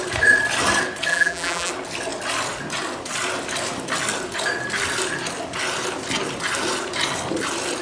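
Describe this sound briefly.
A cow being milked by hand: rhythmic squirts of milk hiss and splash into a steel pail that already holds foamy milk. A thin high tone comes and goes in the background a few times.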